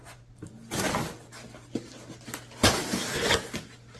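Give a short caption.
Cardboard shipping box being opened by hand: a knife slitting the packing tape, and the flaps and box being handled. The sound comes in several short scraping and rustling bursts with quiet between them.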